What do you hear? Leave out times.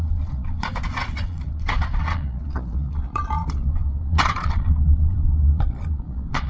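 Stones and rubble being scraped, crunched and knocked as they are moved by hand, in a string of separate gritty strokes over a steady low rumble.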